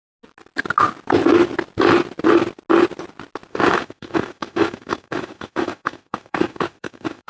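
A person chewing crunchy food close to the microphone. The bites and crunches come thick and loud about a half to three and a half seconds in, then settle into a steady run of smaller crunching chews, about three a second.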